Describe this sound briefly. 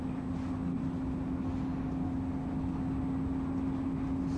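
Electric commuter train running at speed, heard from inside the carriage as a steady rumble and road-like rail noise.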